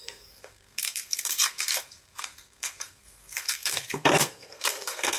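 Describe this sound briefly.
Weiß Schwarz trading cards and foil booster-pack wrappers being handled: quiet bursts of crinkling and rustling.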